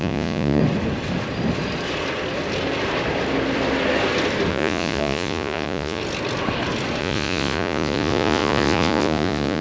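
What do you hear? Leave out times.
Steady city traffic noise heard from a bicycle moving between lanes of congested cars and trucks: engines running, with a constant rush of wind and road noise.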